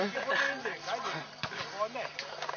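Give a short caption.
Men's voices at the edge of a football pitch.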